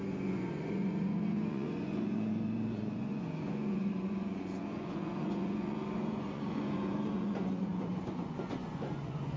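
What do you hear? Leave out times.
Class 55 Deltic diesel locomotive pulling away past the listener.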